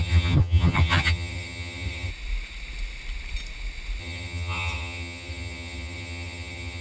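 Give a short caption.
Handling noise on a body-worn GoPro during a boulder scramble.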